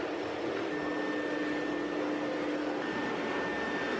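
Canister vacuum cleaner running steadily, a motor whine over a loud rush of air, its tone shifting slightly about a second in and again about three seconds in.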